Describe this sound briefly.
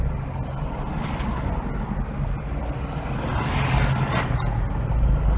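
A car driving along.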